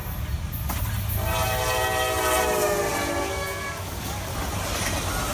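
Diesel freight locomotive's air horn sounding a blast, then a longer one whose pitch drops as the locomotive passes close by. After that, the heavy rumble and rattle of the freight cars rolling past.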